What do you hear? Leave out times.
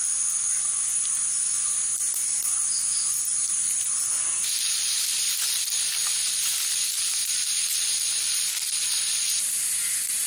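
Outdoor ambience of insects droning in a steady high-pitched chorus.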